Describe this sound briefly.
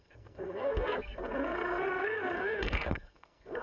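RC rock crawler's electric motor and gears whining in three bursts of throttle, the pitch wavering as it works through brush.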